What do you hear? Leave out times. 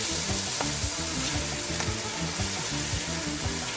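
Chopped onions and green onions sizzling in hot corn oil in a stainless steel pot while a wooden spoon stirs them. There are a few sharp knocks.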